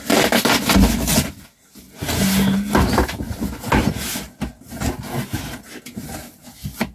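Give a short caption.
Cardboard shipping box being opened and handled by hand: flaps rubbing and scraping.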